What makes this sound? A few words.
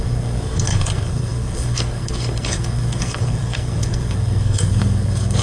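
cabinet hinges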